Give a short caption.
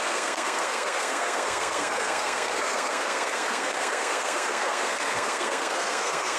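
Small creek's water running steadily, an even rushing babble.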